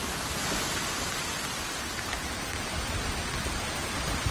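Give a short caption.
Steady rain falling, an even hiss throughout.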